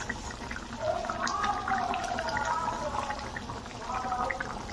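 Fish pieces being added to a pan of simmering curry: liquid splashing and bubbling, with scattered small clicks.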